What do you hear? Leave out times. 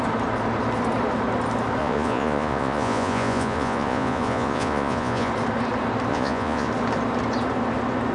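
Street ambience carried by a steady low engine hum, like an idling vehicle.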